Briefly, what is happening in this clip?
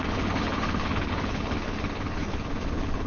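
Truck caravan's engine running steadily, with a low, even drone, as the stuck vehicle sits bogged in soft mud. A few sharp clicks are scattered through the latter part.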